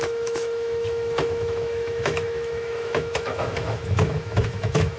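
A steady high-pitched hum on one tone, with a few soft clicks and a low rumble about four to five seconds in.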